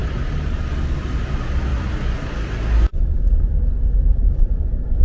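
Steady street traffic noise with hiss, which cuts off abruptly about three seconds in to the low, steady rumble of a car driving, heard from inside the cabin.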